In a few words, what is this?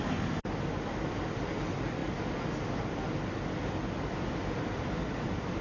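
traffic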